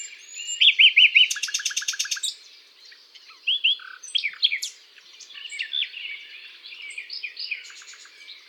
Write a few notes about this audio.
Lac de Morgnieu, montage sonore, Tascam DAP-1 Micro Télingua, Samplitude 5.1